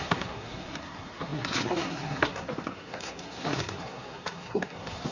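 Boat-on-water ambience: irregular splashing and short knocks of water around a small boat, with a little wind noise.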